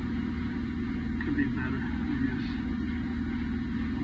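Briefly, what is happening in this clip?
Steady low hum of running machinery, with faint voices now and then in the background.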